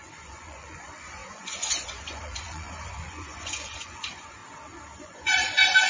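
A vehicle horn honks once, loud and brief, about five seconds in. Earlier there is a short clatter and a low engine rumble in the background.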